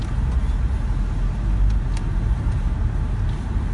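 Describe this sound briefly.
Low steady rumble of a car's engine and road noise heard from inside the cabin while it moves slowly in traffic, with a few faint scattered ticks.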